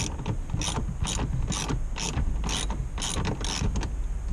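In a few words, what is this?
ratchet wrench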